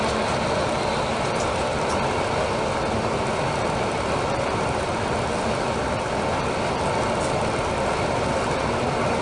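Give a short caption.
Temsa Maraton coach cruising on a motorway, heard from aboard: a steady drone of engine and tyre noise.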